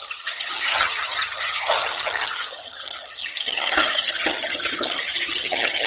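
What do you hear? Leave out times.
Water poured from a stainless-steel kettle into a Cuisinart coffee maker's water reservoir.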